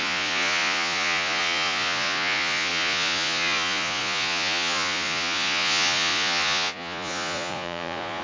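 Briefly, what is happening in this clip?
Steady rushing outdoor noise with no distinct tone.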